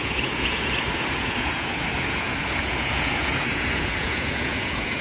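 Steady wind rumbling on the microphone, an even low buffeting noise with no distinct events.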